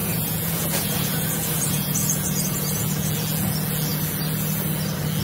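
Electric hair trimmer buzzing steadily, switched off near the end, followed by a few light handling knocks.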